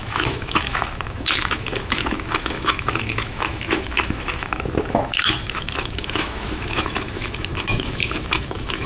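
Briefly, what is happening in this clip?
Close-miked chewing of food, soft wet mouth sounds, with a few sharp clicks scattered through.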